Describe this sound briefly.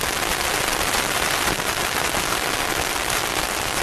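Heavy rain falling steadily on a tarp shelter overhead: a dense, even hiss scattered with sharper single drop hits.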